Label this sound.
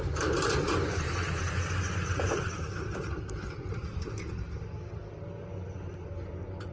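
truck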